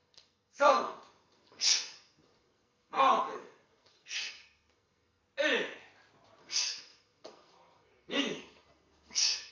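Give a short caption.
A karate practitioner's forceful breathing with each technique: a short voiced shout-like exhalation falling in pitch.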